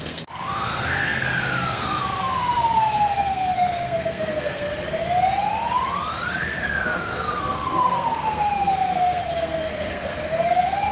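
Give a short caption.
Fire engine siren wailing slowly, over a low engine rumble.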